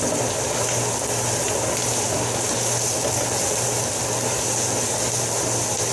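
Sliced onions and garlic-ginger paste sizzling in oil in a nonstick frying pan, stirred now and then with a silicone spatula, with a few faint clicks. The aromatics are frying until the garlic turns fragrant. A steady low hum from the range hood fan runs underneath.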